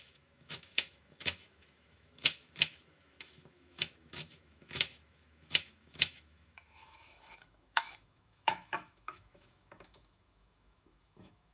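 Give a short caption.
Knife chopping onion on a wooden cutting board.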